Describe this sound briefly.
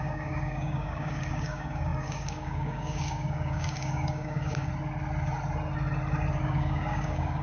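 KS 9300 Crop Master self-propelled combine harvester running steadily, its Ashok Leyland diesel engine humming under the noise of the machinery.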